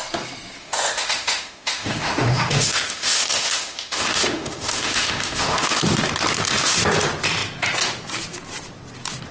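Paper rustling and crinkling as banknotes are pulled out of a brown paper envelope and handled: a string of short, irregular rustles.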